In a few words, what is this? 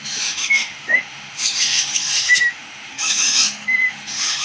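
lovebird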